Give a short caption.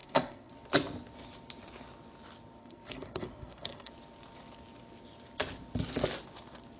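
Glittery clear-glue slime being kneaded and pressed by hand.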